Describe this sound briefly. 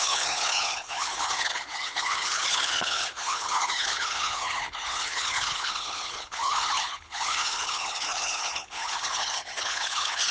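A 1/16 scale 4WD rock crawler RC car's electric motor and gearbox whining as it drives, the pitch rising and falling as the throttle is worked. The sound cuts out briefly many times along the way.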